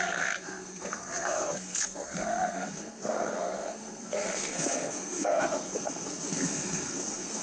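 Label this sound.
animal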